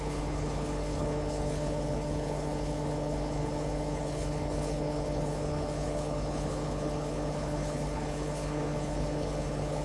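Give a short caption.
Stainless steel pulverizer (hammer mill with a built-in blower fan) running at full speed: a loud, steady hum with several held tones over a rumble and a rush of air. It does not vary as powder is blown through to the collecting bag.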